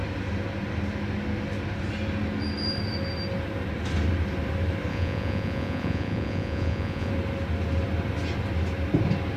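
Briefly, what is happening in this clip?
Ride noise inside a UIC-Z1 passenger coach running along the track: a steady low rumble of wheels on rail, with a few short knocks from the track and several brief, high wheel squeals.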